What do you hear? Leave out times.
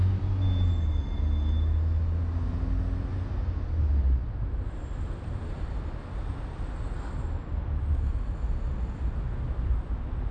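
City street traffic: a steady low rumble of passing vehicles.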